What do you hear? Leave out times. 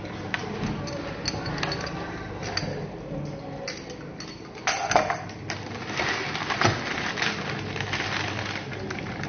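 A new wall-mounted kitchen mixer tap being unpacked and handled: plastic wrapping rustles, the cardboard box is shifted, and the metal fittings clink and knock now and then. A steady low hum runs underneath.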